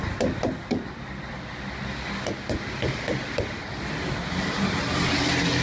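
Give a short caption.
Diesel truck engine idling steadily at a fuel stop.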